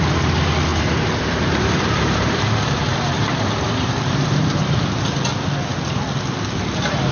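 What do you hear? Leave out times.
Bánh xèo batter, shrimp and bean sprouts sizzling in oiled woks over wood fires, a steady frying hiss with a low rumble underneath.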